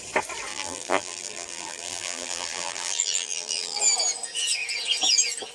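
A steady hiss with a couple of clicks, fitting fish frying in hot oil, cuts off abruptly about two and a half seconds in. Many quick, high chirps of small birds follow.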